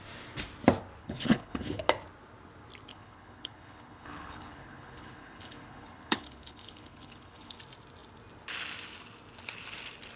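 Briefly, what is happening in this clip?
Food preparation sounds: dry ingredients such as oats, hemp seeds and chia seeds poured from a metal measuring scoop into a wooden bowl, with light knocks of the scoop.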